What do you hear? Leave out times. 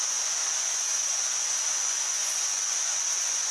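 Meat sizzling on a stone heated over an open wood fire.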